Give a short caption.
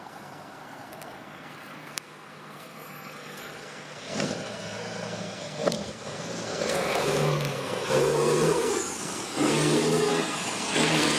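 Heavy diesel semi-trucks passing.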